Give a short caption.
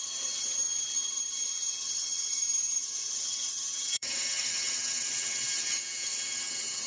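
Bandsaw running steadily as a laminated birch plywood cylinder is turned against its blade, trimming away the outer layer.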